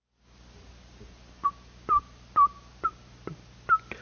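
Six short, high-pitched chirps, about two a second, each starting with a click, over a faint steady hum.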